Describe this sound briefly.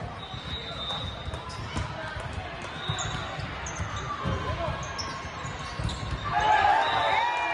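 Volleyballs being struck and bouncing on a hardwood gym floor in a large echoing hall.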